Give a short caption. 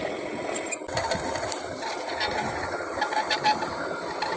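Metal lathe running with a cutting tool grooving the steel where an excavator's hydraulic shaft meets its clevis.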